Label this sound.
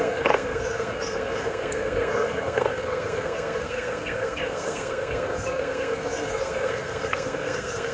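pelicans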